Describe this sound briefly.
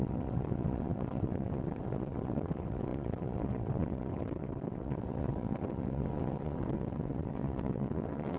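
Motorbike riding along a road: wind rushing steadily over the microphone, with the bike's engine running underneath.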